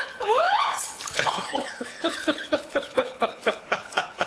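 Puppy eating from a saucer: quick wet lapping smacks, about five a second. There is a short rising voice-like glide about half a second in.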